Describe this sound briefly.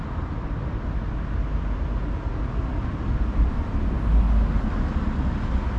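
Steady city-street traffic noise.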